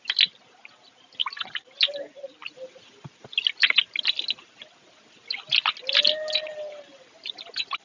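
Small birds chirping in short clusters every couple of seconds, with a hen's drawn-out call about five and a half seconds in.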